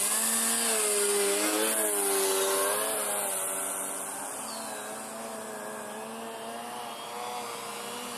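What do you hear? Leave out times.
Electric aerobatic RC plane's Torque 2814/820 brushless motor and 12x6 APC propeller buzzing, its pitch rising and falling with the throttle.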